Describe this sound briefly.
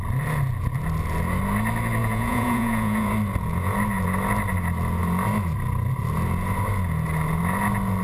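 Dirt bike engine running, its pitch rising and falling over and over as the throttle is opened and closed.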